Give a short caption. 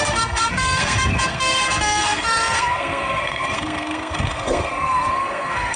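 Truck horn sounds.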